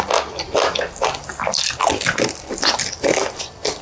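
Biting and chewing oven-roasted chicken wing, a dense run of irregular crunches.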